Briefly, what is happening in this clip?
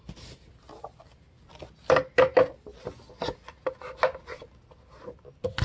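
Sheets of paper being handled and slid into the slot of a Cinch binding hole punch, with scattered light knocks and rubbing against the machine and tabletop.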